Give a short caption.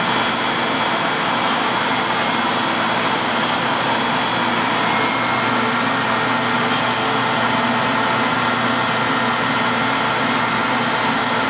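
Two-stage plastic recycling extruder line running: a loud, steady, even machine noise from its motors and gearbox, with a thin high whine held constant throughout.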